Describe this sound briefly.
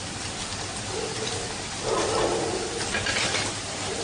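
Minced-meat mixture sizzling in hot oil in a frying pan, a steady fine hiss with scattered pops and crackles.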